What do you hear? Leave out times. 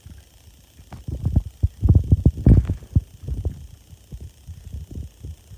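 A run of soft, low thumps and knocks as hands work the needles of a circular sock machine with a latch tool.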